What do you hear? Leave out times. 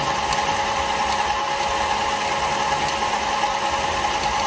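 Broksonic TV/VCR combo's tape mechanism rewinding a VHS cassette: a steady motor whine.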